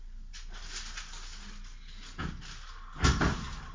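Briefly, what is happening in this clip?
Passenger train doors closing at a station stop.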